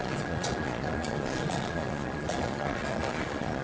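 Steady noise of a large playing hall with a faint steady high whine, broken by irregular sharp clicks about every half second, typical of chess pieces being set down and clock buttons being pressed in blitz games.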